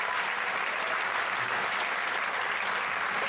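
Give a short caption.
Theatre audience applauding, a dense, steady clapping that holds at one level throughout.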